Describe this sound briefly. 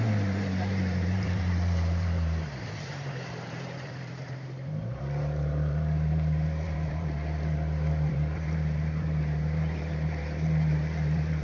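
Outboard motor of an inflatable boat running steadily under way.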